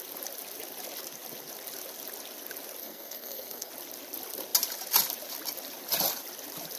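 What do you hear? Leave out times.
Shallow creek running steadily over stones, with a shovel now and then knocking and scraping against the creek-bed gravel as paydirt is dug.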